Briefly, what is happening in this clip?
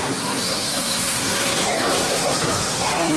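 Radio-controlled touring cars racing on a carpet track: the whine of their motors rises and falls as the cars pass one after another.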